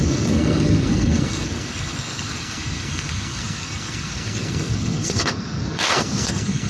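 Thunder rumbling low, loudest in the first second and a half and then fading, over steady rain. A sharp knock about six seconds in, with a couple of fainter ones around it.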